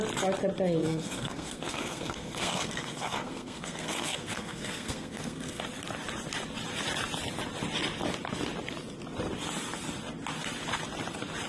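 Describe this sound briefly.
Brown kraft-paper parcel wrapping and clear packing tape picked at and torn open by hand.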